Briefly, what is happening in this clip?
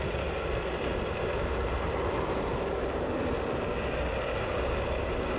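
Scooter's motor running steadily on the move, with wind noise on the microphone.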